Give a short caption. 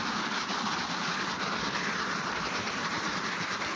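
Several car tyres dragged on ropes over a dirt and gravel track: a steady, even scraping noise.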